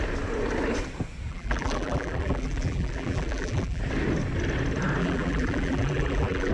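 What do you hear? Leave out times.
Mountain bike descending a dirt trail at speed: steady wind rush on the microphone mixed with tyres rolling over dirt and the bike rattling over stutter bumps.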